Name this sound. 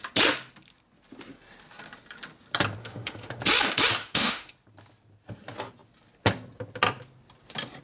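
air ratchet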